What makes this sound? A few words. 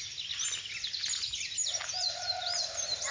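rooster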